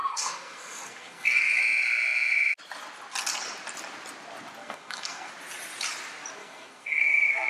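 Referee's whistle blown twice on the ice hockey rink: a steady blast of about a second near the start, and a shorter one near the end. Scattered knocks and rink noise fill the gap between them.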